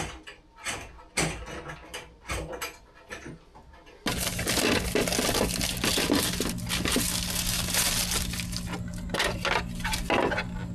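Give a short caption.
Scattered clicks, knocks and metal clatter of hand tools and hardware being handled during a ductless mini-split install, over a steady low hum that shifts abruptly a few times.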